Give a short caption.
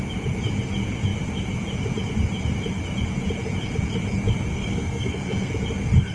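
Night chorus of insects: several steady high-pitched trills and a fast pulsing chirp, over a low rumbling noise.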